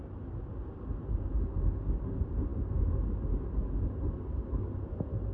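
Wind buffeting the microphone over a low outdoor rumble of road traffic, uneven and gusty throughout.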